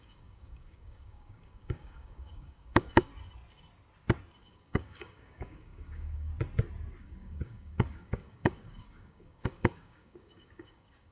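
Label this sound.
mouse click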